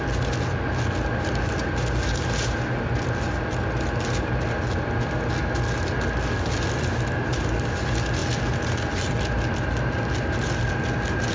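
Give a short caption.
Steady mechanical hum with a constant high whine, over light crinkling of a plastic bag and soft patting as gloved hands press minced chicken into a round burger mould.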